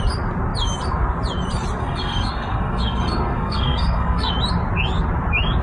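A backyard songbird singing a run of about nine clear whistled notes, roughly one and a half a second; most slide down and hook back up, and the last two slide upward instead. A steady low rumbling noise lies underneath.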